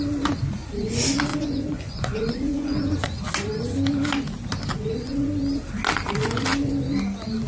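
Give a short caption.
Pigeons cooing over and over in a steady repeating rhythm, with a few sharp clicks and knocks from plastic toy car parts being handled.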